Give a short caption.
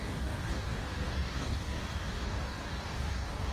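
Freight train cars rolling past close by: a steady run of steel wheels on rail.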